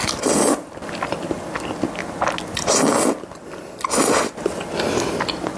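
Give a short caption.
Close-miked slurping of thick mushroom cream pasta noodles.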